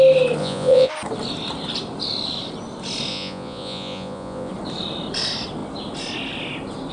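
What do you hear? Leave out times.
Young common starlings begging at a nest box.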